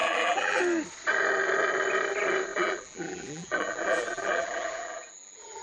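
Howler monkey howling: loud, long, rasping roars broken by short gaps, fading out near the end.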